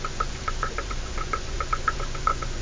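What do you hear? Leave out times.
A 4x4's engine running with the cabin rattling and knocking as the vehicle drives over a rough, muddy off-road track.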